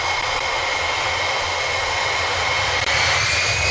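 Boeing E-3A Sentry's four TF33 turbofan engines running with a steady high whine over a low rumble. About three seconds in, the whine rises in pitch as the engines spool up for the takeoff roll.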